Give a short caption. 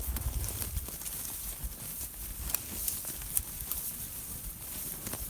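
Irregular crunching and crackling of steps on dry straw and stubble in a cattle yard, over a steady outdoor hiss.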